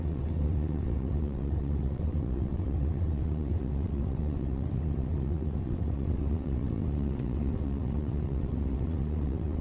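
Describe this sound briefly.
Steady cabin noise inside a jet airliner on approach: the low rumble of the engines and airflow heard through the fuselage, with a faint steady hum.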